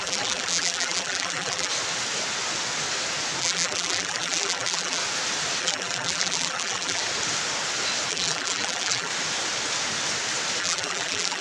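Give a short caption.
Heavy rain falling steadily: an even, continuous hiss with a few louder single drop hits now and then.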